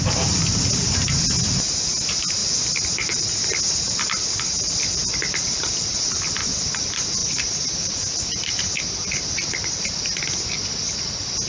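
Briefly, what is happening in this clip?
A cat eating dry kibble from a plastic bowl: scattered sharp crunches and clicks.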